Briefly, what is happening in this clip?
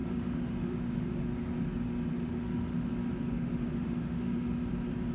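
Steady machine hum with a low drone and a few fixed tones, unchanging throughout.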